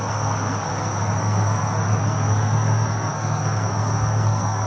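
Insects trilling steadily in one continuous high tone, over a low steady hum.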